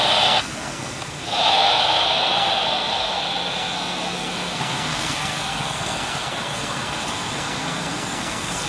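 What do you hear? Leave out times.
Airbus A320-200 airliner on final approach and flare.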